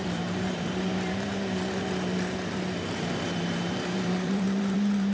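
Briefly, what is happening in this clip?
Pulling vehicle's engine running hard at steady, high revs during a hook down the track.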